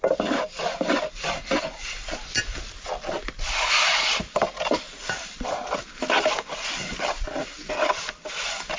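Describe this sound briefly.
Long thin wooden rolling pin rolling out thin flatbread dough on a round wooden board: rubbing strokes broken by many irregular wooden clicks and knocks as the pin rolls, turns and taps against the board.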